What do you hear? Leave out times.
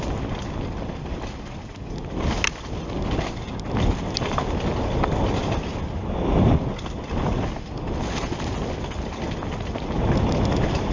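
Wind buffeting a helmet-mounted camera's microphone on a fast downhill mountain-bike descent over dirt singletrack, with the bike and tyres rattling and knocking over bumps.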